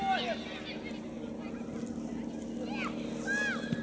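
Shouts and calls from players and onlookers at a youth football match, over a steady low mechanical hum. There is a single sharp knock just before the end.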